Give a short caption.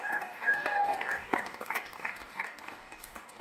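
Audience applause thinning out to scattered claps, with a few brief voices calling out.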